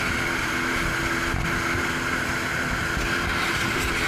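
Sea-Doo personal watercraft engine running steadily at low speed, a constant hum, with a few soft thumps of water or wind against the craft.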